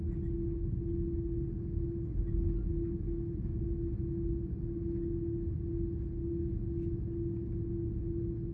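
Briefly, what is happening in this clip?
Cabin noise of an Airbus A330-300 taxiing, heard from inside over the wing: the turbofan engines at idle give a loud, steady hum that pulses slightly, over a low rumble.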